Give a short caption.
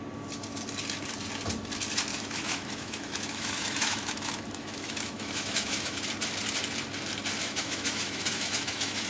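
Cake flour pouring from a container into a stainless-steel mixing bowl.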